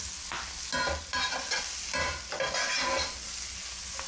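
A slotted metal spatula scraping chopped beef up off a hot skillet in a handful of short scrapes and clinks, over a steady sizzle from the pan.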